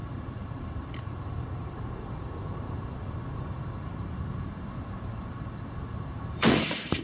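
A single shot from a Barrett .50-calibre (.50 BMG) rifle, sudden and very loud about two-thirds of the way in, trailing off in a short echo. Before it there is only a steady low rumble.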